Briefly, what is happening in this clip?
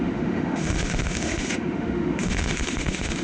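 Stick (manual metal arc) welding on a square steel tube: the arc crackles and sizzles.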